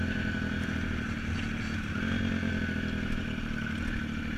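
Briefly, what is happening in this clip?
Yamaha YZ125 two-stroke motocross engine under way, revving up through the gears and easing off. Its pitch climbs repeatedly and drops back at each shift.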